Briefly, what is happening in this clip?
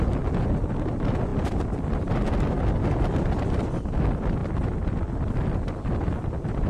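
Loud wind buffeting a microphone held out of a moving passenger train, over the train's running noise on the track.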